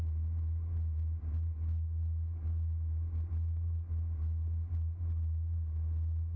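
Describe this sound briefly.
Boat's motor running steadily at high speed, a deep, loud drone, with irregular knocks as the hull slaps through the chop.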